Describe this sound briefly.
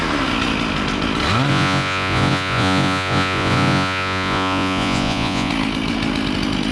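Chainsaws revving in repeated short bursts, each rising and falling in pitch, over a steady engine drone.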